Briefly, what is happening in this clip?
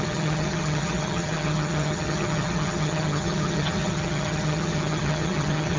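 An engine running steadily at a constant pitch, a low hum with no change in speed.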